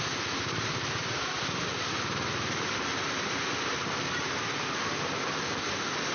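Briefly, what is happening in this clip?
Heavy monsoon rain pouring steadily, a dense, even hiss of rain on pavement and flooded ground.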